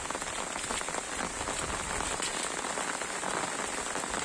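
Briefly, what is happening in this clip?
Heavy rain falling steadily, a continuous hiss with a dense patter of drops.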